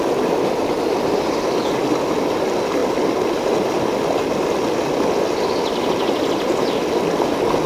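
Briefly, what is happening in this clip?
Steady rushing of a shallow river running over stones.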